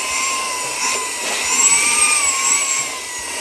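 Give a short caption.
xCool cordless handheld vacuum's brushless motor running at its higher of two speeds: a steady high whine over rushing air as it sucks oatmeal and coffee grounds off a paper plate.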